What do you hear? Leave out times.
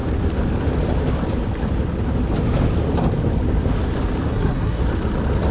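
Steady wind buffeting the microphone on a small boat at sea.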